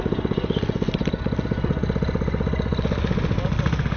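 A small single-cylinder-type engine running steadily, with a rapid, even firing beat.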